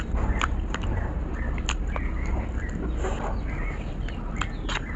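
A serving spoon clinking and scraping against a bowl as potato fry is spooned onto a steel plate of rice: a scattered run of sharp taps over a steady low hum.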